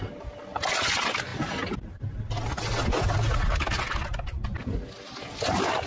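A car tyre rolling over and crushing plastic objects, with two loud crunching bursts, about a second in and near the end. A car engine runs quietly in between.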